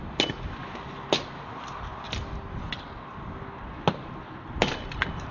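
Hatchet splitting small pieces of wood into kindling: a run of about eight sharp, crisp knocks at uneven intervals, the loudest about halfway through.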